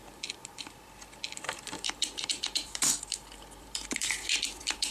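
Hand-held spring-loaded desoldering pump being worked: a run of sharp plastic clicks and taps as its plunger is pushed down to eject the solder it has sucked up, sparse at first and coming quickly from about a second in.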